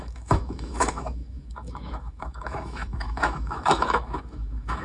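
Small cardboard toy box being opened by hand: faint scattered crinkles and sharp ticks as the top flap is pulled at against a bit of tape.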